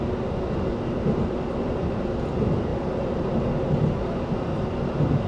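Steady running rumble heard inside a JR E257-series electric limited-express train travelling at speed on the line.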